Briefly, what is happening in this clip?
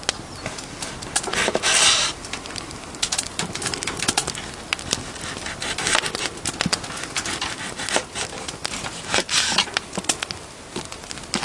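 A kitchen knife slicing raw potatoes on a wooden cutting board.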